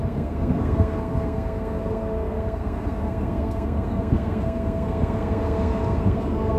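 Steady low drone of cruise-ship machinery, with a few constant hum tones over a rumbling noise that rises and falls slightly.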